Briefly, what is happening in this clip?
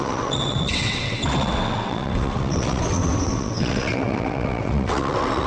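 Paddleball doubles rally in an enclosed court: the rubber ball cracks off paddles and walls again and again, each hit echoing, with sneakers squeaking on the hardwood floor in between.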